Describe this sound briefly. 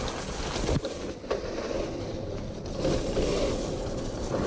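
Razor electric dirt bike being ridden: the electric motor and chain drive whine steadily, the pitch wavering as the speed changes, with frequent knocks and rattles from bumps.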